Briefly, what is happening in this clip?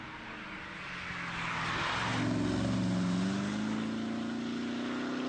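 Supercars accelerating hard one after another on a wet track, among them a Porsche 911 GT3 RS and a McLaren P1. Each engine climbs in pitch and steps down at the upshifts, over the hiss of tyres on the wet road.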